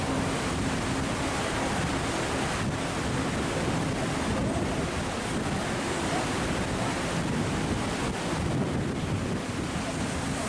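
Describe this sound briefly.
Steady rush of river water along a moving cruise boat's hull, with wind buffeting the microphone and a low steady engine hum underneath.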